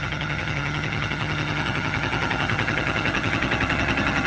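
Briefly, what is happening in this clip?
Two-wheel hand tractor's single-cylinder diesel engine running steadily under load as it ploughs through wet paddy mud.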